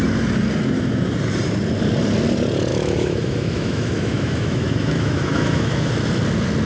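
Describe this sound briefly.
Motorcycle engine running at low speed in slow, congested traffic.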